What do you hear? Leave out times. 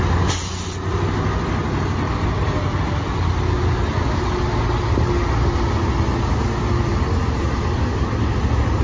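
Heavy diesel dump truck engines running steadily with a deep hum, with a few short air-brake hisses.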